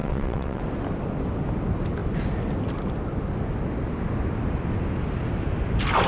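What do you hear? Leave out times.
Wind buffeting the microphone: a steady low rumble of noise.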